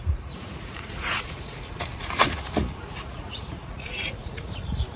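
Foil-wrapped lamb legs being handled on a metal tray: aluminium foil crinkling and scattered knocks against the tray, with a few faint bird chirps.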